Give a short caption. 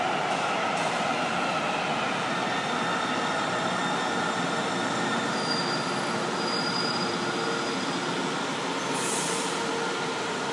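São Paulo Metro Line 2 trains running through an underground station: a train moving off along the platform.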